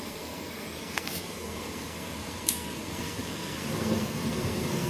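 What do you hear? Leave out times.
Gas furnace running with a steady hum.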